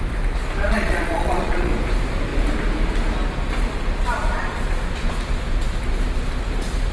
Taichung, Taiwan - Underpass
Walking in underground passage, From the square in front of the station to the area behind the station, Zoom H4n+ Soundman OKM II